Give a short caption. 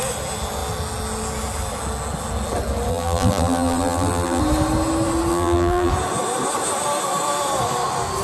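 Scale RC rock crawler's brushless motor and geared drivetrain whining as it crawls over rocks.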